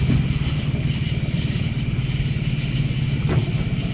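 Boat motor running low and steady at idle, with an insect calling in short high buzzes about every second.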